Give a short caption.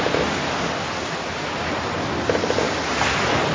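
Ocean surf: waves washing in.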